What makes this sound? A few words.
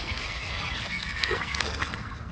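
fish splashing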